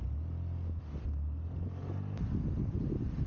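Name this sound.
scooter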